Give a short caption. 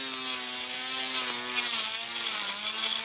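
Portable electric grass cutter's motor running with a steady buzzing whine over a rough hiss.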